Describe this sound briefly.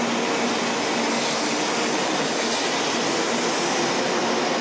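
A 700 series Shinkansen train pulling out and accelerating past on the platform: the cars roll by with a loud rushing sound while the electric drive's whine climbs steadily in pitch.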